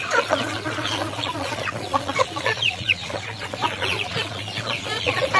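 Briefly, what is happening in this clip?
A flock of chickens clucking and calling constantly while they feed, many short overlapping calls.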